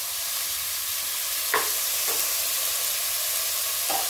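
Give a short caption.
Chopped onions and green chillies frying in oil in a nonstick pan: a steady sizzling hiss, with a few light clicks and taps scattered through it.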